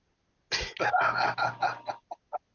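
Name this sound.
laughter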